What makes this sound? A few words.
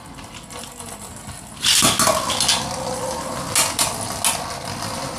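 spinning top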